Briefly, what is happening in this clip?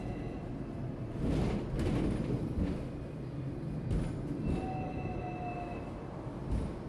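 Hong Kong double-decker electric tram running along its street rails, heard from on board: a steady low rumble from the wheels and motor, with repeated clunks as the wheels cross the track.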